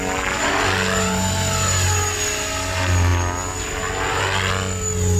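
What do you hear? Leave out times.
KDS Innova 550 electric RC helicopter flying 3D aerobatics in idle-up on short 520 mm main rotor blades. The rotor and motor sound swells and fades in pitch and level as it swoops and passes, over a steady high whine.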